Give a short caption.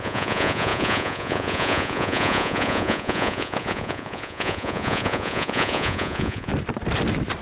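Gusty wind blowing hard across the microphone.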